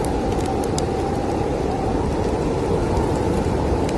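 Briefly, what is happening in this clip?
Snowstorm wind blowing steadily with a low rumble and a faint wavering whistle, mixed with scattered small crackles and pops from a wood fire.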